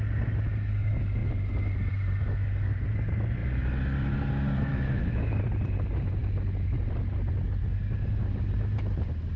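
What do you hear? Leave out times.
Polaris RZR side-by-side's engine running as it is driven over a rough trail, its pitch rising and falling repeatedly as the throttle is worked.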